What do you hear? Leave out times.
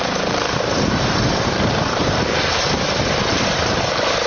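Air ambulance helicopter with a shrouded fenestron tail rotor, held at a hover close by while balanced on a roadside guard rail. It gives a steady, unchanging rush of rotor and turbine noise with a faint high whine.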